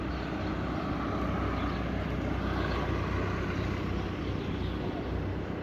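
Car engine running close by on a street, a steady low rumble that swells slightly over the first couple of seconds.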